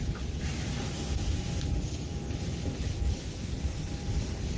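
Wind on the microphone, an uneven low hiss, with a faint steady tone underneath.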